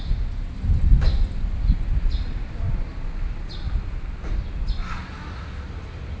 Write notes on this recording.
In the temple plaza, Traffic Sound, Birdsong, Small village, Hot weather